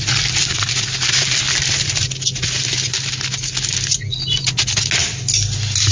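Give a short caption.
Packaging being unwrapped and handled by hand: continuous crinkling and rustling with many short sharp crackles, over a steady low hum.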